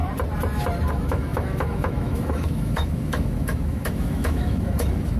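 Cleaver chopping a roast duck on a thick round wooden chopping block: a quick run of sharp chops, about four to five a second, spacing out to about three a second in the second half.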